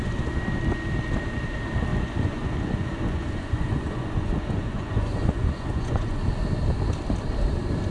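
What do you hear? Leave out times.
Piaggio Beverly 300 scooter's single-cylinder four-stroke engine running steadily on the move, with wind buffeting the microphone.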